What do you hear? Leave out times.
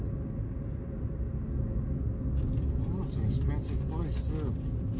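Steady low rumble of a moving car's road and engine noise heard inside the cabin.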